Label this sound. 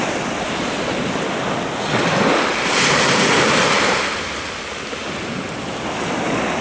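ocean waves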